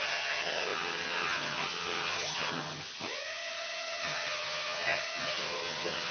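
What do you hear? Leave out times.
Pneumatic right-angle die grinder with a roll-lock sanding disc, whining with a hiss of air as it grinds the cracked vinyl and foam of an old dash pad.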